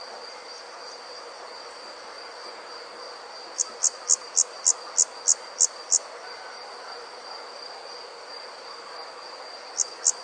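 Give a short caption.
Night insects calling.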